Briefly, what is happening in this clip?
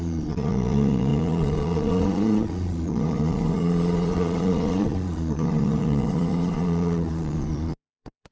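Turbocharged Mazda Miata four-cylinder, running with its exhaust dumping straight out of the turbo with no downpipe: loud, with rapid exhaust pulses.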